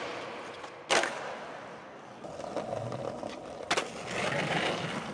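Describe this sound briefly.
Skateboard wheels rolling on concrete and paving, broken by about ten sharp clacks of the board popping and landing.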